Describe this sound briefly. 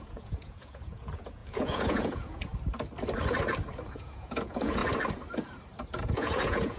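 Primed Tecumseh engine on a Lawn Boy push mower being pull-started over and over.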